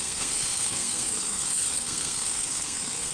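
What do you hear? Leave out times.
Turmeric-coated fish pieces frying in hot oil in a wok, a steady high sizzle, with a few light clicks of the steel spatula.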